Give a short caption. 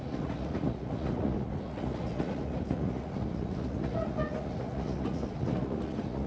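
White Pass & Yukon Route passenger train running, heard from on board: a steady rumble with irregular clicks and clatter of steel wheels over the rails.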